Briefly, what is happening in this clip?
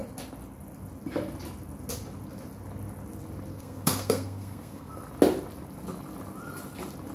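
Pot of chicken and pickled mustard green soup simmering, with a steady bubbling hiss and irregular sharp pops of bursting bubbles.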